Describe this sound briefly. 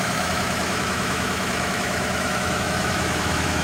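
Ford 6.0L Power Stroke V8 turbo-diesel idling steadily with the hood open.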